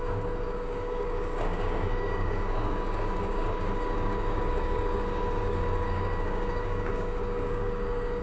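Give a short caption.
LG front-loading washing machine on its spin cycle: the drum motor gives a steady whine over a low rumble from the spinning drum, the loudness swelling and easing a few times.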